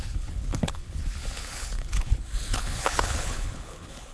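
Wind buffeting the microphone in a steady low rumble, with a handful of short knocks and clicks from handling gear on the ice.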